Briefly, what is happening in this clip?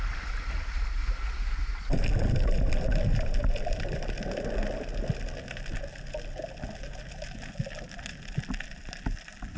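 Seawater sloshing and washing among coastal rocks.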